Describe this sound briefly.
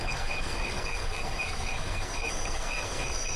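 Night ambience of lake water gently trickling and lapping.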